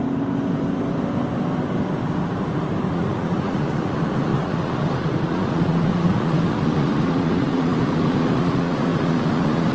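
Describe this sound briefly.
Car engines under hard acceleration.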